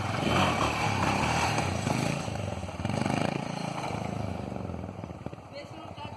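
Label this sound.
motorcycle engine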